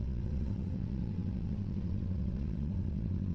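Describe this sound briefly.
Honda sport bike engine heard from on board under way, with wind rush.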